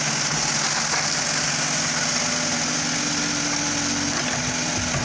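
Diesel engine of a JCB 3DX backhoe loader running steadily under load as its boom lifts a septic tank; the engine note steps up to a higher pitch about two seconds in.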